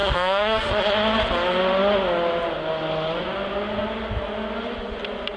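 VW Golf Mk3 kitcar's rally engine revving hard as the car drives away, its pitch climbing and dropping with each gear change or lift, growing steadily fainter. A few sharp clicks near the end.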